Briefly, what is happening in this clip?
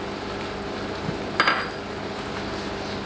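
Prawns in a garlic, chilli and lemon-juice sauce sizzling steadily in a frying pan over a medium gas flame.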